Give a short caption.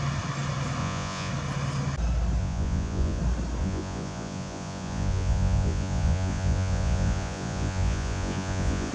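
Heavy diesel engines of a CAT 336D2 excavator and a Komatsu bulldozer running steadily.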